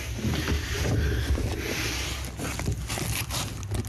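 Rustling and handling noise as fabric seat covers are pushed aside by hand: a low rumble with irregular soft knocks and scrapes.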